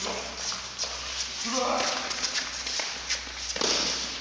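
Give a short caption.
Indoor football in a sports hall: the ball being kicked and players' running footsteps, with players calling out.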